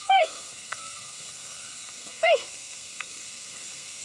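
A dog gives two short yelping barks, each rising and then falling in pitch, about two seconds apart, over a steady hiss of wind on the microphone.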